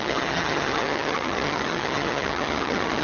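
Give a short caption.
Mountain stream rushing steadily over rocks, with gusts of wind buffeting the microphone.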